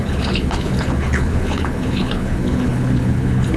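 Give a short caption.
Close-miked chewing of a mouthful of KFC popcorn chicken rice bowl, with soft crunches and scattered mouth clicks over a steady low hum.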